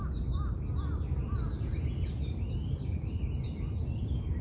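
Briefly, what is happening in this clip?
Two wild birds singing in woodland at once.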